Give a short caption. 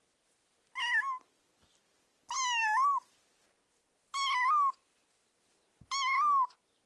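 Kitten meowing.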